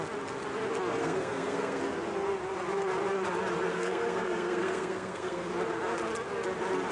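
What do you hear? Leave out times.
Many bees buzzing around a massive hive.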